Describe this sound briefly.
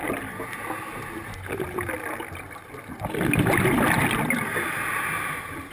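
A scuba diver breathing through a regulator underwater.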